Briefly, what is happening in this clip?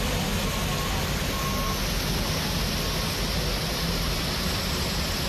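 Heavy rain and running water hissing steadily on a wet road, with the engines of cars, motorbikes and a minibus running as they climb past.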